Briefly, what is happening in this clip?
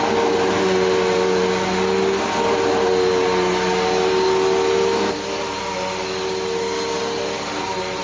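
Bissell PowerForce Helix Turbo upright vacuum running steadily as it is pushed over a fabric sheet, a motor whine with a rush of suction noise.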